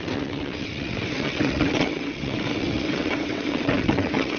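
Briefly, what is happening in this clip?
Mountain bike riding over sandstone trail: tyres rolling and rattling on rock.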